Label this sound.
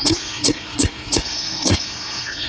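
shovel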